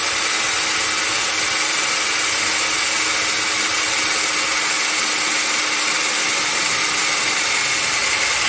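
Tramontina 10.8 V cordless drill/driver running steadily in drill mode as a 5.5 mm metal bit bores into a rusty steel strip. Near the end it stops for a split second, then runs on.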